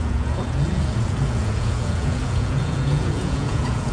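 Steady outdoor background noise: a low rumble with faint, indistinct voices in the distance.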